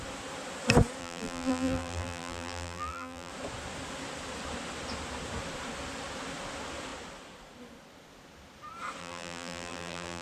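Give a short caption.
Honeybees buzzing around an open hive: a steady low hum, with single bees whining past the microphone now and then in short rising tones.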